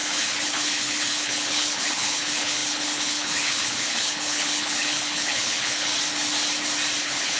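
Wooden round-rod sanding and double-end cutting machines running steadily: a constant motor hum under an even hiss.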